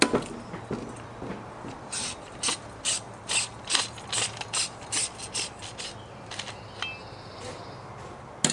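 A run of sharp, evenly spaced clicks, about two to three a second, as a propane torch head is handled and fitted to a blue propane cylinder.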